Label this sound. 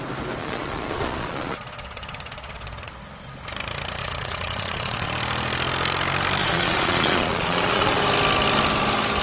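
tractor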